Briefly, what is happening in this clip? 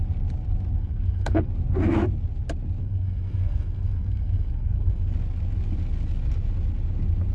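Inside a moving car: steady engine and road rumble.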